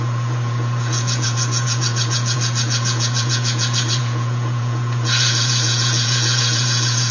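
South Bend 13-inch metal lathe running with a steady motor hum while a carbide-insert tool takes a light finishing cut across bronze stock. The cut starts as a rapid, even ticking, about eight a second, then, past halfway, turns into a steady hiss as the tool cuts all the way round.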